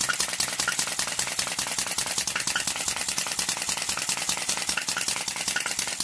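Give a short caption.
A 2.2cc miniature four-stroke gasoline model engine running steadily, with a fast, even clatter.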